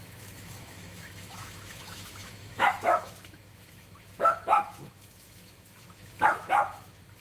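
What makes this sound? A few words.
dog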